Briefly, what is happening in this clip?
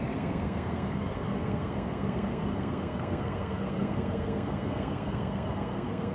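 E7 series Shinkansen pulling out of the station and gathering speed as its cars roll past close by. A steady rumble of wheels and running gear sits under a motor whine that rises slowly as the train speeds up.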